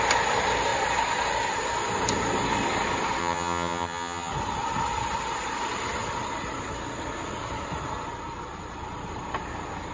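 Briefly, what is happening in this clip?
Scania P230 refuse truck's diesel engine idling steadily.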